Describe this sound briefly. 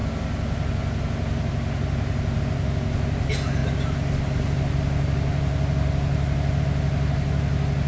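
Cummins diesel engine and Voith driveline of an Alexander Dennis Enviro400MMC double-decker bus, heard inside on the upper deck, running steadily under power.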